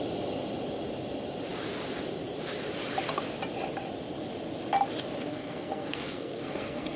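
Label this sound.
gas stove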